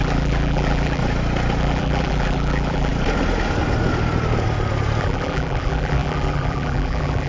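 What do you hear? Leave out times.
Motorcycle engine running steadily at low revs.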